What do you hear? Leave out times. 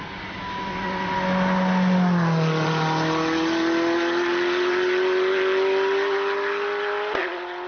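Supercars accelerating hard one after another on a wet track, among them a Porsche 911 GT3 RS and a McLaren P1. Each engine climbs in pitch and steps down at the upshifts, over the hiss of tyres on the wet road.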